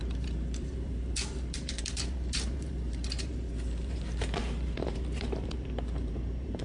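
Plastic joints and parts of a transforming action figure clicking as they are folded by hand: a quick run of clicks about a second in, a few more around four to five seconds in, and one more near the end.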